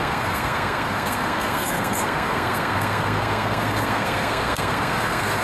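Steady outdoor street background noise with distant traffic. A low hum comes up about halfway through, and a few light clicks end in one sharp click near the end.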